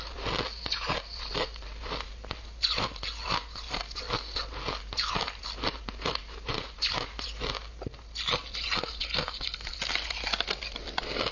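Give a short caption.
Shaved ice being bitten and chewed, a dense run of crisp, rapid crunches.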